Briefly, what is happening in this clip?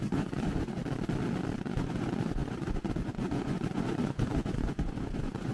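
Fireworks barrage.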